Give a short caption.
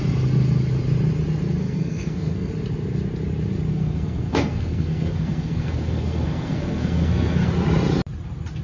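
Market ambience dominated by a motor vehicle engine running steadily nearby, a low rumble, with background voices and a few sharp clicks.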